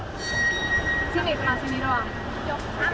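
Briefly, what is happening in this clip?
Voices talking and exclaiming over the steady rush of a shallow rocky stream.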